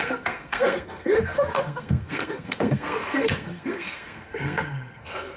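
Several young men snickering and chuckling under their breath, in short fits, trying to hold in their laughter, with a number of sharp clicks in between.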